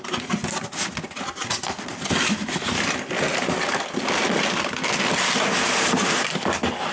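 Cardboard packaging being opened by hand: box flaps pulled open and the lid lifted off, with irregular rustling, scraping and light knocks of cardboard.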